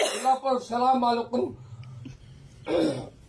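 A man reciting prayers, broken by a throat-clearing cough about two and a half seconds in.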